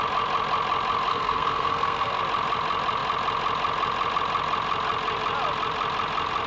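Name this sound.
machine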